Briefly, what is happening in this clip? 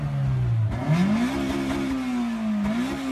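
Honda S2000's four-cylinder VTEC engine being revved in three separate takes, split by abrupt cuts. Each time the pitch climbs and blips up and down several times before falling away. In the last take it settles at a steady high speed.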